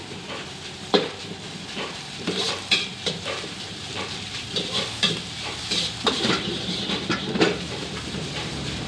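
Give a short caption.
Metal ladle scraping and clanking against a wok as fried rice is stir-fried over a gas burner, the rice sizzling in the oil.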